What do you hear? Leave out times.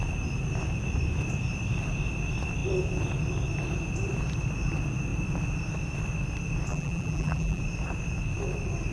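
Steady chorus of crickets and other night insects: a continuous high-pitched trill, with a fainter, higher band above it. A low steady rumble lies beneath.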